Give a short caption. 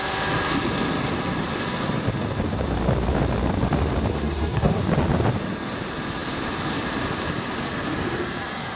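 Ride on an electric-converted motorcycle driven by a Briggs & Stratton E-Tek DC motor at 24 volts: wind rushing over the microphone with road noise, swelling and easing in stretches, over a thin steady high whine.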